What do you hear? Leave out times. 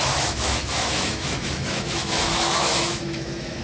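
Hand float rubbing over a damp plastered wall, scraping back and forth in repeated strokes.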